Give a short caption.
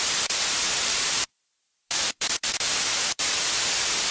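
Steady hiss of static, cut off again and again by abrupt dropouts to silence at irregular moments.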